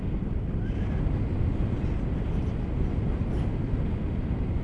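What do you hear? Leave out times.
Wind rushing over the camera microphone as a tandem paraglider flies, a loud, steady low rumble of buffeting air.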